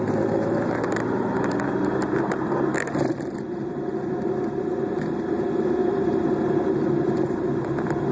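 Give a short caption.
Car driving along: steady engine, tyre and wind noise, the engine note slowly rising as it gathers speed.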